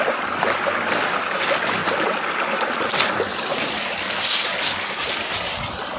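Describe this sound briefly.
Small creek trickling steadily over a low riffle of sticks and debris.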